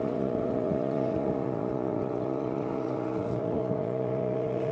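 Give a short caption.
Small fishing boat's engine running at a steady trolling speed, a constant drone of unchanging pitch, over the rush of water and wind past the hull.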